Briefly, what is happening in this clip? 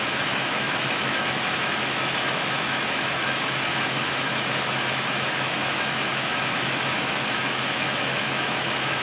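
Steady mechanical hum and hiss, unchanging for most of the time.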